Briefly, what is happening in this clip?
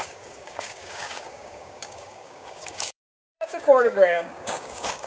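Creek water running steadily, with scattered light clicks and knocks of stones and tools on the rock.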